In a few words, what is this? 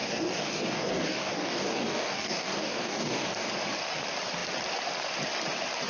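rain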